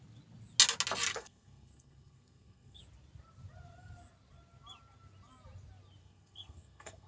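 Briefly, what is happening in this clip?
Fishing rod and reel being handled and wound in: a run of irregular clicks and rattles.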